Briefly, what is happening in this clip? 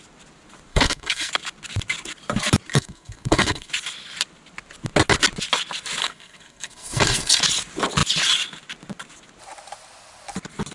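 Creative Memories Snow Capped Mountains border punch being pressed down again and again on dark blue paper, each press a sharp clack. Between presses the paper scrapes and rustles as it is slid along to line up the next cut.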